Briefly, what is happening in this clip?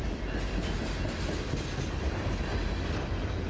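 Norfolk Southern freight train approaching and passing. The diesel locomotive rumble builds steadily.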